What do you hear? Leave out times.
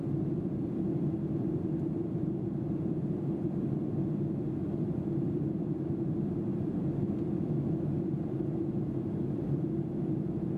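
Boeing 737-800 cabin noise in flight: a steady, low drone of the CFM56-7B turbofan engines and airflow, with an even hum and no change in level.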